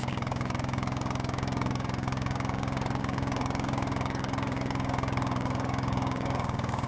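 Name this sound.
vehicle engine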